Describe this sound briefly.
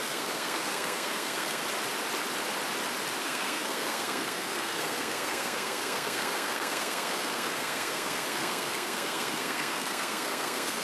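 Shallow river running over a bed of pebbles and stones: a steady rush of flowing water.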